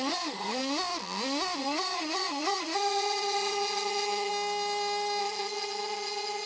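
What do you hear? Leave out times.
TsSTKAM 2.5 KR two-stroke glow model engine with a single-blade propeller being hand-started.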